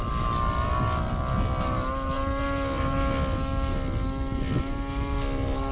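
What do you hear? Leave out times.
Radio-controlled model airplane flying overhead: its motor and propeller give a steady whine made of several pitched tones.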